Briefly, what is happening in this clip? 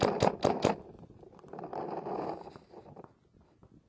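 Electropneumatic paintball marker (Dye DM11) firing: a few short strings of shots, a pause.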